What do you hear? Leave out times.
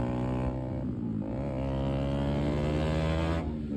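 Motorcycle engine running at road speed with wind rush.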